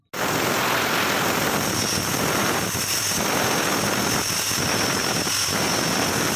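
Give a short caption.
Table-mounted electric saw with a narrow vertical blade running and cutting through wood, a loud steady machine noise.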